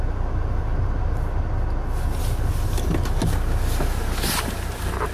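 Volvo S80 2.4D's five-cylinder diesel engine idling steadily after a block-heated cold start at about -13 °C, heard from inside the cabin. From about three seconds in come a few knocks and clicks and a short hiss, the loudest knock about three and a half seconds in.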